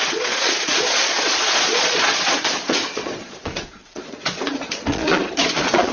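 Plastic candy bag crinkling as it is torn open, with a few short rising-and-falling low hoots over it; then candy packages clicking and knocking as they are pushed into a refrigerator's plastic freezer compartment.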